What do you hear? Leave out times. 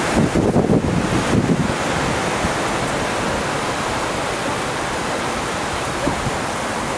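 Ocean surf breaking on a sandy beach, a steady wash of noise.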